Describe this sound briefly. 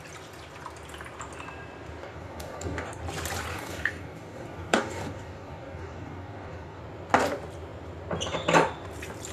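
Raw chicken being rinsed by hand in a plastic bowl of water in a sink: water splashing, sloshing and dripping as the pieces are handled. A few sharp knocks stand out.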